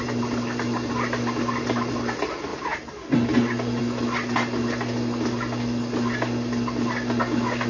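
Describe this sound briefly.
Electric pottery wheel running with a steady motor hum while hands work the wet clay of a spinning platter, giving faint irregular squelches and scrapes.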